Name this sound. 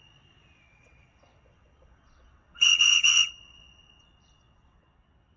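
whistle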